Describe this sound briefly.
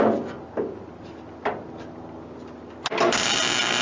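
Sheet-metal roof panel knocking and clunking as it is handled and set onto the body.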